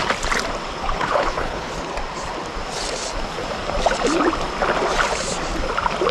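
Shallow stream running steadily over a low riffle, with a few faint short sounds scattered through it.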